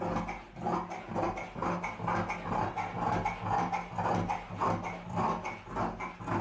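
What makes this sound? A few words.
scissors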